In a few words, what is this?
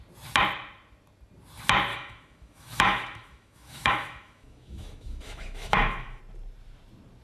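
knife chopping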